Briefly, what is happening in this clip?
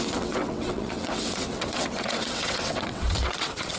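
Large paper calendar sheets rustling and crackling as they are unfolded and laid into a plastic seedling tray, in irregular sharp crackles.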